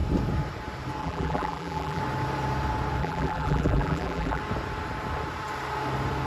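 Farm tractor's diesel engine running steadily as it tows a hay-ride wagon, with a steady whine over it and the wagon rattling and knocking over the lane.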